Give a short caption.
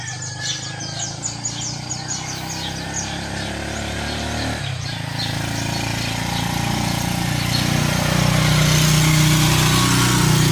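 Small birds chirping in quick, repeated high notes.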